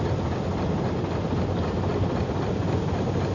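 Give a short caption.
Working farm machinery running steadily: a dense mechanical clatter with a fast, even rhythm and a hiss.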